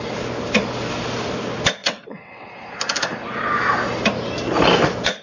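A torque wrench ratcheting on a subframe collar bolt as it is tightened to torque. It gives a few single clicks, then quick runs of clicks about two and a half seconds in and again near the end.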